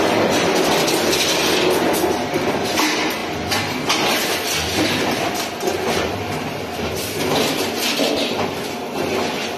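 2D automatic servo wire bending machine running: a steady mechanical clatter with frequent irregular clicks and knocks.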